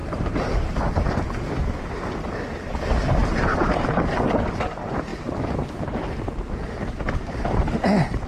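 Mountain bike descending a dry dirt trail at speed: wind buffeting the action camera's microphone over the tyres' crunch and the bike's steady rattling, with a louder clatter a little before the end.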